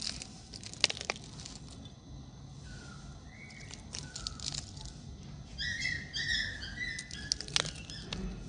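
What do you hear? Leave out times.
Sand being scooped and poured over a plastic toy crocodile, gritty scraping and pattering in repeated short bursts.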